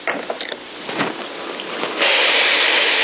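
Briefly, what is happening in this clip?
Double-action airbrush hissing as it sprays paint over a fine-mesh stencil, the air switching on and off in repeated bursts.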